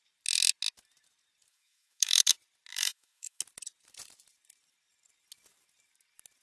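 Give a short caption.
Hand tools and hardware being handled during flat-pack desk assembly: short bursts of clicking and rattling.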